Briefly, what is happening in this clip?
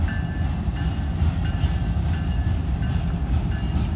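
Union Pacific diesel switcher locomotive passing close with its freight cars.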